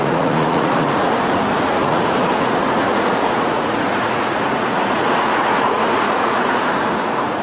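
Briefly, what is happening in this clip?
Street traffic noise.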